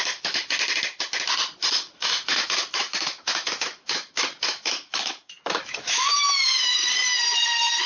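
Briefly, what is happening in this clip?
A fast run of hammer blows on a wooden block laid on a pine tabletop.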